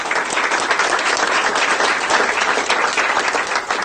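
Applause: many people clapping, dying away near the end.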